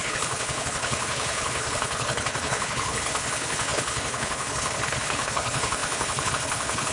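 Engine of the water pump that feeds a pressure hose, running steadily with a fast, even chugging pulse.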